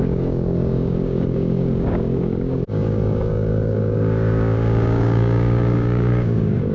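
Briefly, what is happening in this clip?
Kawasaki Z125 Pro's 125cc single-cylinder engine running under way, heard from the rider's seat.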